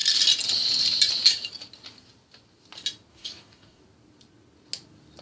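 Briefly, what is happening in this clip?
A hand rummaging through a loose pile of small plastic toy bricks, the bricks clattering against each other. There are two spells of clattering.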